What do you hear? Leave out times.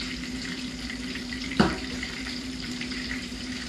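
Coconut-crusted fish fillets sizzling steadily as they shallow-fry in hot oil in a skillet. A few short sharp knocks cut through.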